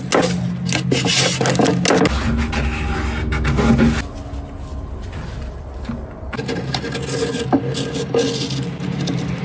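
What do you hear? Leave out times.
Workbench handling sounds from wooden dresser drawers, steel bar clamps and masking tape.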